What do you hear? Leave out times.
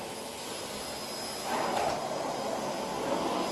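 Philips XD3110 bagged vacuum cleaner running at its highest suction setting while its floor nozzle is pushed back and forth over a rug.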